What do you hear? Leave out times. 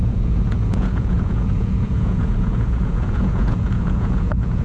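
Honda Silver Wing 400 maxi scooter's parallel-twin engine running under way, heard onboard with wind rushing over the microphone.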